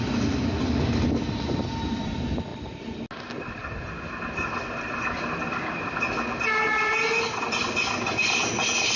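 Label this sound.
train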